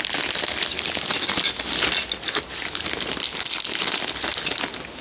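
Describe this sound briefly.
Clear plastic bag crinkling and rustling in the hands as it is handled and pulled open, with many sharp irregular crackles.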